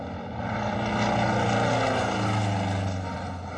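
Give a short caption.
Propeller-driven aerobatic planes' piston engines droning as they fly past, the engine note and loudness rising and falling with each pass.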